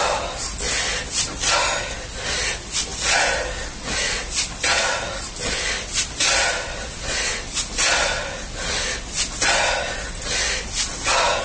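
A man's sharp, forceful breaths, one burst about every second, as he exhales hard through kettlebell swings. The breaths are the effort of a hard set.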